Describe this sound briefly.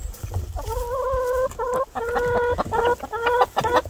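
Backyard hens clucking in several separate bouts of quick, repeated calls.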